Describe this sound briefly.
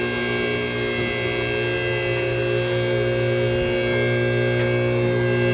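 A steady electrical hum made of several fixed tones, even in level and unchanging throughout.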